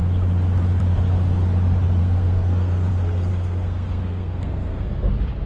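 An idling engine: a steady low drone that eases off slightly in the last couple of seconds, over a faint outdoor hiss.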